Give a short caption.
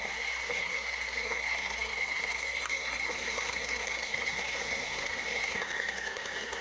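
KitchenAid tilt-head stand mixer running, its motor whining as the rubber-edged flex paddle beats thick cream cheese batter.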